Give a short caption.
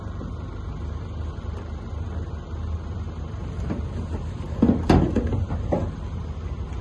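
Knocks and rattles as a car's cut-open roof and body are handled, over a steady low rumble.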